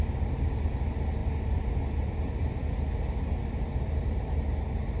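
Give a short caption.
Car engine idling, a steady low rumble heard from inside the cabin with the driver's window down, with a faint steady hum above it.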